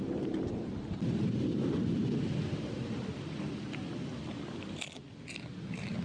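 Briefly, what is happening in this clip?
Wind buffeting the microphone, a heavy, uneven low rumble. A few sharp clicks and knocks come through it.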